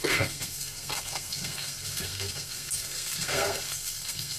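A metal pot lid clanks down onto a saucepan once, shortly after the start, followed by a softer knock and faint rustling.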